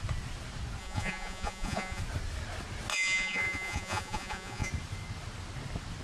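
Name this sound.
stick hitting ball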